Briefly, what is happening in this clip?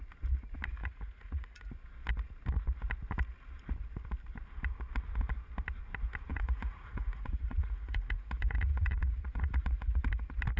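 Wind buffeting a helmet-mounted camera's microphone as a bicycle rides over a rough dirt trail, with frequent sharp rattles and knocks from the bike jolting over bumps.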